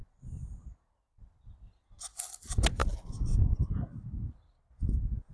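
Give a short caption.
Wind buffeting the microphone in irregular gusts.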